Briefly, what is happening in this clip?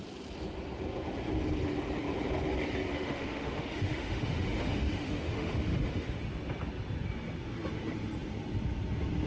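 Electric double-deck suburban train approaching and passing close by.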